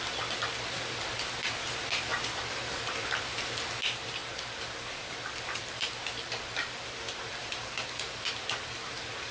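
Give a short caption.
A duck's feet tapping and its claws clicking on a hard floor as it runs in circles.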